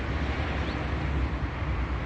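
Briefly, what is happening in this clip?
Steady lakeside outdoor ambience: a constant low rumble and hiss, with a few faint short chirps scattered through it.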